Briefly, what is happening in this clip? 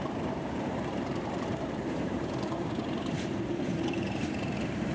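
Class 37 diesel locomotives' English Electric V12 engines running steadily as the locomotives come up and pass close by with a train.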